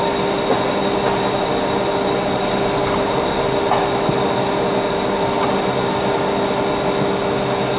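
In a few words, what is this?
boiler door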